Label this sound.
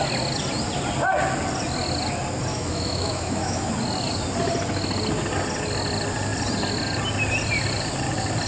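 insects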